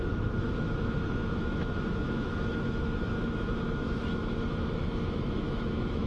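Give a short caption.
Inside a moving city vehicle: steady running rumble with a thin, steady high whine.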